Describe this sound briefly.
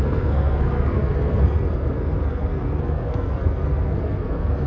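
Scania N94UD bus under way, its engine and ZF Ecomat automatic gearbox running with a steady low rumble and a faint whine.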